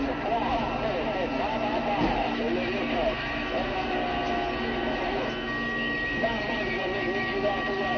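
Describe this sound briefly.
CB radio receiving distant skip: garbled, warbling voices talking over one another.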